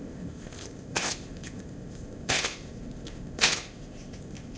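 A person breathing close to the microphone: three short, soft breaths spaced about a second apart over a faint steady room hum.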